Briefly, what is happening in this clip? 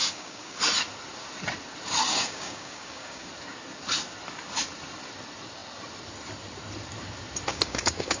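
Lawn sprinkler jet spraying with a steady hiss, broken by several short, louder splashing bursts as dogs bite and snap at the water spray.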